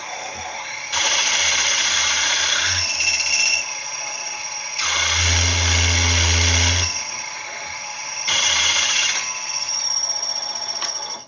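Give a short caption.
Sieg SX2P mini mill drilling out a hole in a crank blank with a twist drill, the 23/64 in opening-up drill after a 6 mm stub drill pilot.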